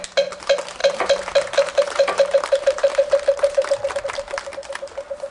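Hollow wooden knocks on one steady pitch, spaced at first, then speeding up into a fast roll that fades away near the end. The struck-wood signal marks the close of a Buddhist dharma talk.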